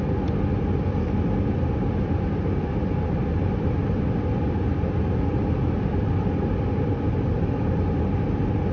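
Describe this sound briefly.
Steady cabin roar of an Airbus A319-132 descending on approach, heard from a window seat over the wing: a loud, even rumble of airflow and its IAE V2500 engines, with a steady hum over it and no change in level.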